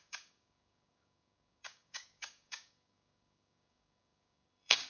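A .22 PCP airgun firing one shot, a single sharp crack that is the loudest thing here, near the end. It is preceded by six quieter sharp clicks, two near the start and four in quick succession a couple of seconds in.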